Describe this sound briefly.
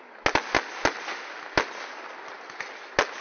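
Aerial fireworks bursting overhead.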